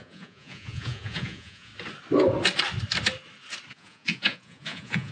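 Irregular clicks, taps and knocks of plastic clips, covers and tools being handled during engine-bay disassembly, with a louder, busier stretch about two seconds in.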